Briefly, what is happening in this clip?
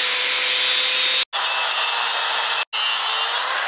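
Hammer blows on the steel truck frame knocking out seized spring-shackle rivets.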